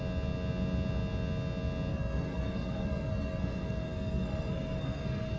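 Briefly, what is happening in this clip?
Airbus A319 cabin noise in flight: a steady, loud rush of engine and airflow noise with a constant hum of several held tones.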